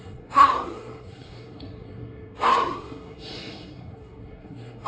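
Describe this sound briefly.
A man's sharp, effortful breaths, four of them unevenly spaced, the breathing of exertion while he lifts and presses a pair of kettlebells.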